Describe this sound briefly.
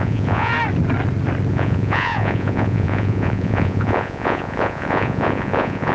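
Men's voices shouting drill commands amid scattered knocks.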